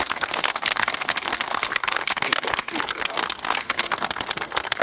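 Applause from a seated crowd of children: dense, rapid clapping with voices faintly underneath.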